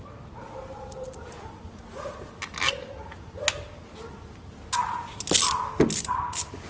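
Steel valve-cover bolts clinking in the hand and being set into the cylinder-head cover, then a socket wrench on an extension turning them. The sound is a scatter of sharp metallic clicks and scrapes, sparse at first and louder and closer together in the last couple of seconds.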